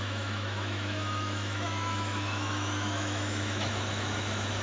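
Layered drone of household electrical appliances: a steady low hum under machine noise, with a whine that rises in pitch and levels off about four seconds in.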